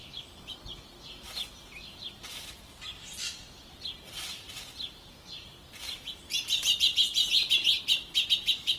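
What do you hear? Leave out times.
Small songbirds, house finches and sparrows, chirping.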